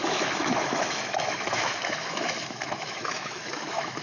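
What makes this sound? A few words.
water splashing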